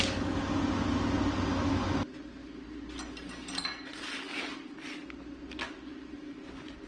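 Steady machine hum with a low drone and a few fixed tones, cutting off abruptly about two seconds in. After it, a quieter background with a handful of light clicks and metal taps.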